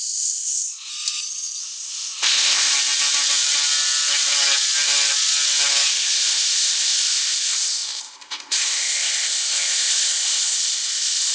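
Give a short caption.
Bandsaw running and cutting through a pine board.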